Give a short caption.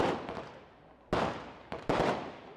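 Consumer firework battery firing shot after shot: more than a dozen sharp bangs, each trailing off in a short crackle.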